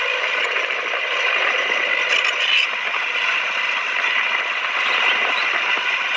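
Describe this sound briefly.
Crawler bulldozer working: the engine runs steadily under a continuous metallic clatter from the running gear.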